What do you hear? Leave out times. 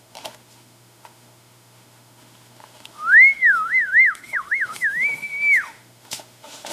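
A person whistling a short tune.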